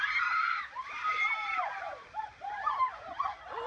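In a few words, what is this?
water splash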